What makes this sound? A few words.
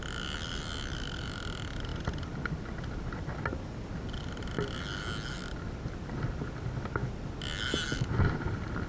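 water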